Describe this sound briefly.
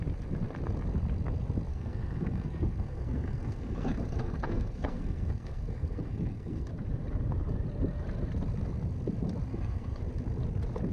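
Wind rushing over the camera's microphone as a mountain bike rolls fast over a dirt and gravel trail, with a steady din of tyre noise and frequent small clicks and knocks from the bike rattling over the rough ground.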